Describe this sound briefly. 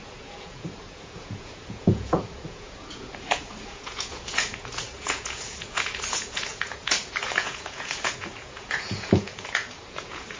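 Plastic biscuit wrapper of an Oreo packet crinkling and crackling as it is handled and cut open with scissors.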